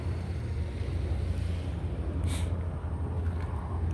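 Wind buffeting the microphone at an open harbour quay: a steady, fluctuating low rumble, with a short rustle about two and a half seconds in.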